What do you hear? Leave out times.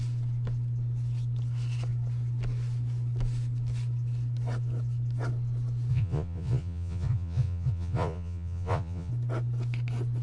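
Pencil scratching on paper in short, repeated sketching strokes, over a steady low hum.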